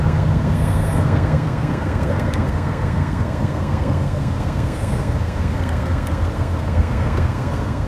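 Steady low rumble of distant city road traffic, with a vehicle hum that fades out about two seconds in. A few faint clicks come from a North American beaver gnawing a green stem.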